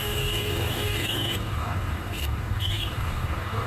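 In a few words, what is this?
traffic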